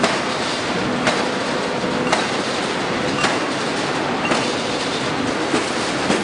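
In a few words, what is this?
forging hammer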